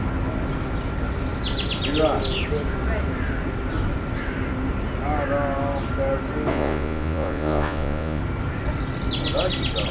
Bus Station, Nova Gorica, Slovenia - Birds and folk chatting
Recorded under a big tree in the main bus station near the Bus bar.